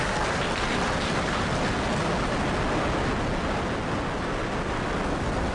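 Steady rumbling roar of a Falcon 9 Block 5 first stage's nine Merlin 1D engines climbing away just after liftoff, heard from the ground. The highest hiss fades a little about halfway through as the rocket gains height.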